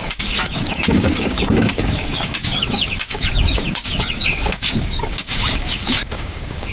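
Long knife chopping forage cactus pads (palma) into a cattle trough: about seven sharp chops, roughly one every three-quarters of a second, stopping near the end.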